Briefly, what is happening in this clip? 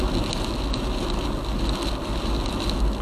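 Car driving through typhoon winds and rain: a steady, heavy road rumble mixed with wind noise.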